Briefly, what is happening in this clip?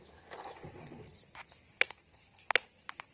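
Hard plastic clicks and knocks from a toy excavator's arm and bucket, worked by hand to scoop sand and tip it into a plastic toy dump truck. There are a few sharp single knocks.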